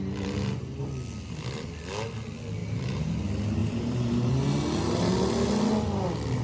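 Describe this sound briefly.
Several demolition derby compact cars' engines revving up and down over one another, with a few sharp crunches of cars colliding.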